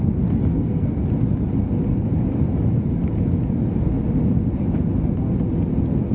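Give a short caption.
Steady engine and rushing-air noise heard inside the cabin of an Airbus A321 on final approach.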